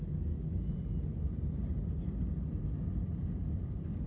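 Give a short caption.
Airbus A320 jet engines and cabin noise heard from a window seat inside the cabin.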